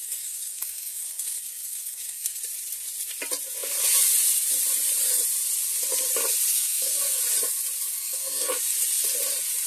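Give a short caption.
Small fish frying in oil in a metal pot over a wood fire: a steady sizzling hiss.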